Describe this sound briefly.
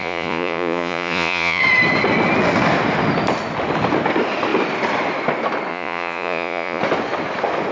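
New Year's Eve fireworks going off all around: a steady din of firecracker bangs and crackling, near and far.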